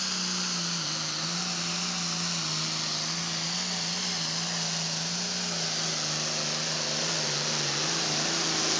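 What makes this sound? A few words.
tractor engine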